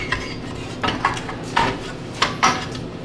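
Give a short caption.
Hard black plastic engine cover being handled and pressed into place on a Tecumseh snowblower engine: scattered clicks and knocks of plastic on plastic and metal, about a dozen over the stretch, with light scraping between them.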